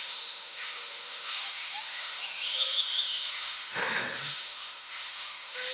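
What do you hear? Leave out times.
Steady, high-pitched drone of insects in a forest ambience.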